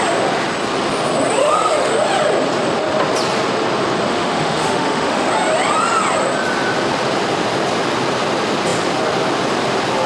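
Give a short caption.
Steady machinery noise of an automated assembly line, with industrial robot arm servo motors whining as they rise and fall in pitch.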